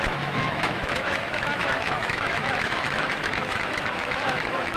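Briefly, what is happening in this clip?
A large crowd cheering and shouting, many voices at once, on an old newsreel soundtrack with clicks and crackle running through it.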